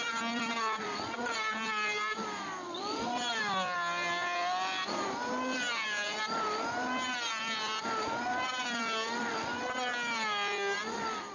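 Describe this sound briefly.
Maktec electric hand planer running while planing a wide wooden board.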